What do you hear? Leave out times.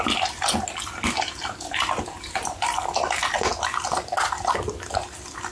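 German Shepherd chewing raw game meat from a stainless steel bowl, a quiet run of irregular wet chewing and biting with many quick clicks throughout.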